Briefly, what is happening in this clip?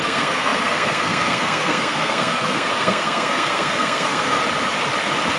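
A shallow rocky stream running over stones.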